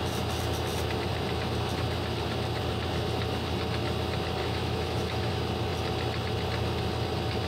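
Lakewood box fan running: a steady motor hum with the even rush of air from its blades.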